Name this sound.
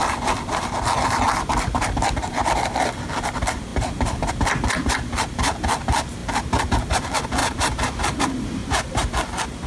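paintbrush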